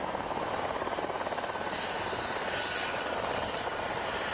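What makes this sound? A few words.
aircraft engine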